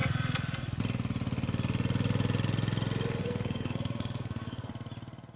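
Small motor scooter's engine running steadily close by, then fading as the scooter rides away, stopping abruptly about five and a half seconds in.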